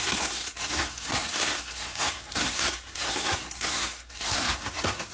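A zip-top plastic bag full of marinated chicken crinkling and rustling as gloved hands handle it, with a few sharper crackles.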